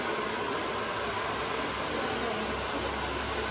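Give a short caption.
Two hand-held hair dryers running together, making a steady, even rush of fan and motor noise.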